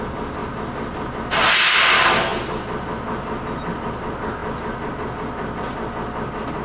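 A railway vehicle's steady low running noise, with one loud hiss of escaping air about one and a half seconds in that lasts about a second and fades away, typical of a train's brakes being applied or released.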